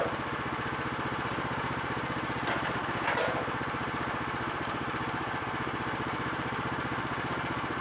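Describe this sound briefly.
Small gas engine of a portable bandsaw sawmill running steadily, with a few sharp knocks.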